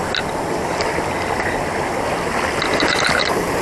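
Spinning reel clicking, with one click near the start and a quick flurry of ticks about three seconds in, over a steady wash of sea and wind.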